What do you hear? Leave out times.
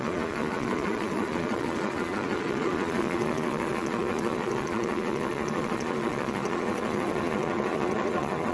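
XY-OQ-7000-A automatic glue-lamination napkin tissue machine running: the steady mechanical noise of its rollers, folding and transfer parts, with a steady low hum underneath.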